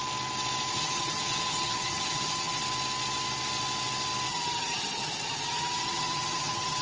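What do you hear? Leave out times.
Robot-mounted grinder grinding weld beads on a steel plate: a steady, loud machine whine that steps down slightly in pitch and back up again several times.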